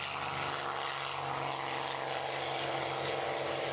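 P-51D Mustang's Packard Merlin V-12 at takeoff power with propeller noise as the fighter runs down the field and lifts off. A steady, loud engine note that grows a little louder toward the end.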